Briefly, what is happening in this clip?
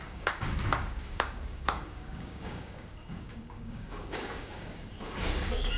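Squash ball being struck by rackets and smacking off the court walls during a rally.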